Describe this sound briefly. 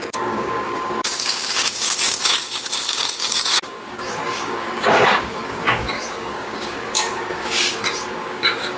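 Arc welding on mild steel.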